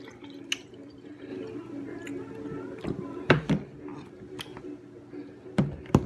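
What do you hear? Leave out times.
Juice poured from a large plastic jug into a glass, with several sharp knocks as the jug and glass are handled and set down. A steady low hum runs underneath.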